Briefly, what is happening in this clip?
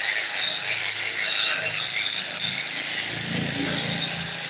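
Handheld grinder running against a car's steel suspension coil spring, scouring off the old paint and rust. The motor pitch dips and recovers as it loads against the coils, under a harsh scraping.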